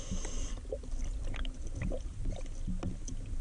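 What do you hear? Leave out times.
Underwater audio of a scuba diver breathing through a regulator, heard through the camera housing: several bursts of bubbling exhalation over a steady low rumble of moving river water.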